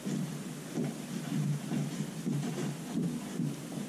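Handling noise from a rubber gasket and plastic through-hull wiring fitting being worked into a hole in a plastic kayak hull: soft rubbing and a few light knocks.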